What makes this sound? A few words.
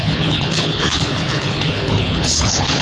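chicks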